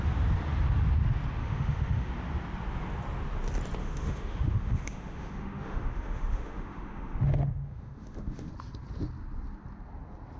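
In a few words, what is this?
rustling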